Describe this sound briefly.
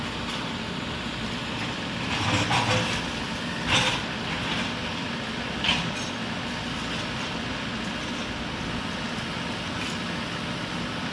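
JCB 3DX backhoe loader's diesel engine running steadily under work, with scattered sharp knocks and clanks of concrete rubble and steel.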